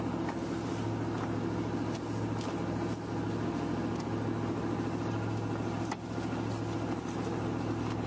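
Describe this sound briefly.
Crab boat's engine running steadily, a low even drone, with occasional light knocks over it.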